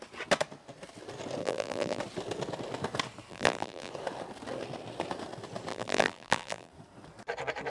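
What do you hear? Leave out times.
Skateboard tricks: a few sharp pops and landings with wheels rolling on stone.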